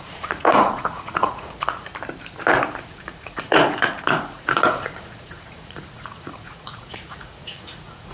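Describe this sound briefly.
A dog crunching and gnawing pork bones (pig's trotters), with irregular sharp cracks of bone between quieter chewing.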